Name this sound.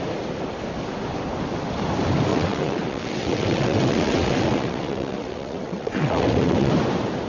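water noise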